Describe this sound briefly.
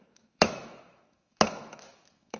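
A blacksmith's hand hammer striking red-hot iron on an anvil: a series of irregular, sharp blows, each with a short metallic ring.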